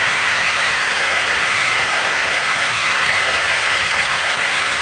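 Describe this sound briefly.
Model freight cars rolling past on model railroad track: a steady, even rolling noise with a faint high whine.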